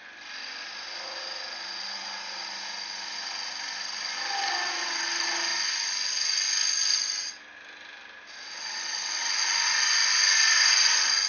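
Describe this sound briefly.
Wood lathe spinning a small box blank while a turning tool hollows out its inside.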